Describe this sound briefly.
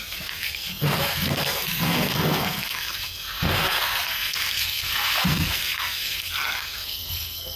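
Dry bamboo leaves rustling and crackling as a hand rummages and digs through a loose pile of them on a large taro leaf, in irregular handfuls.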